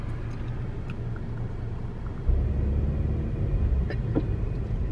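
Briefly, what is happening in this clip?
Car cabin noise while driving.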